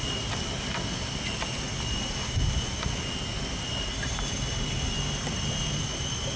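Outdoor ambience: a steady low rumble with a thin, steady high-pitched drone above it, a few faint short chirps, and a soft thump about two seconds in.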